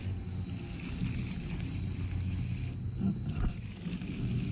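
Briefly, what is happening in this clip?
Ultralight spinning reel being cranked to bring in a hooked fish: a soft, uneven whirring over low rubbing and handling noise.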